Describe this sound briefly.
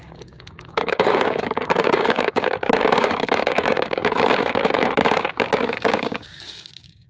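Gritty crackling and scraping against dirt and a clear plastic jar, in two long stretches full of fine clicks.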